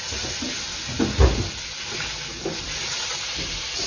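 Beef burger patties sizzling in a hot frying pan, a steady hiss with a few light knocks and scrapes of a utensil against the pan, the loudest about one and a half seconds in.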